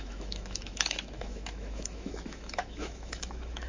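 Scattered light clicks and rustles, with a sharper click about a second in, over a steady low hum: handling noise from an aluminium bicycle pedal being turned over in the hand.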